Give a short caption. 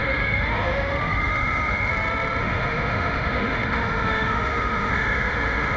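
John Deere 850J crawler dozer travelling over dirt, heard from under the machine: its diesel engine and hydrostatic drive run with a loud, steady whine over a low rumble.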